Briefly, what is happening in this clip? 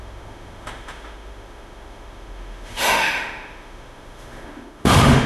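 A performer striking a wooden stage platform.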